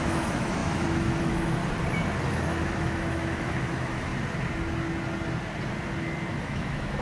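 Steady outdoor background noise: a low, even rumble with a faint hum that comes and goes.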